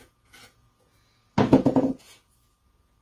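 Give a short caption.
Scattered light clicks, taps and rustles of craft supplies being handled on a work mat.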